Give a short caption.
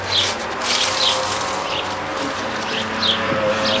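Small birds chirping repeatedly in short, high notes throughout.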